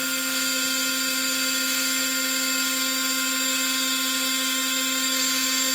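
Spindle motor of a home-built CNC milling machine running at speed without cutting, a steady whine that holds the same pitch throughout.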